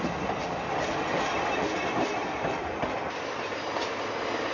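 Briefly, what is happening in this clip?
Passenger coaches of a train rolling past close by: steel wheels clicking over the rail joints amid the steady noise of wheels on track.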